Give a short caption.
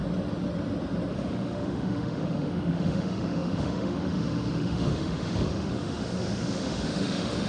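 JR West 500 series Shinkansen pulling out of the platform and gathering speed: a steady low hum.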